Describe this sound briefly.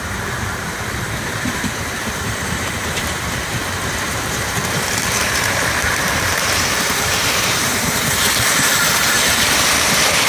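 Model railway diesel locomotive hauling a rake of coaches past.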